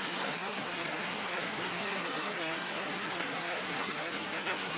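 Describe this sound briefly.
Steady rush of wind and road noise from a Bajaj Pulsar 220 motorcycle ridden at highway speed, around 95 km/h, with no engine note standing out.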